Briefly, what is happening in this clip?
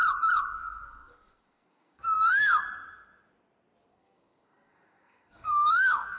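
Bird calls.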